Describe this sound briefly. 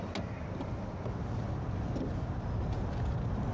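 Sharp clicks and small rattles of objects being handled inside a parked car's cabin, over a low steady rumble.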